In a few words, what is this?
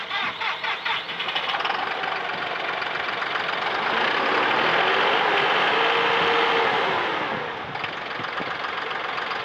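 tractor engine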